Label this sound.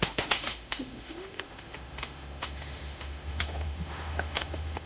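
clicks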